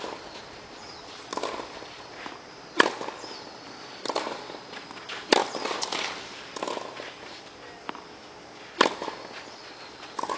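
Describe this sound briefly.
Tennis ball being hit back and forth in a rally.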